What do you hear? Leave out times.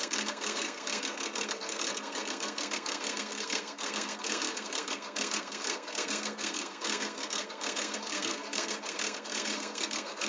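Drill press motor running with a steady hum.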